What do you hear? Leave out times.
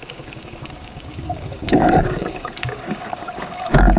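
Underwater sound picked up by a diver's camera: bursts of rushing, bubbling water and knocks of handled gear.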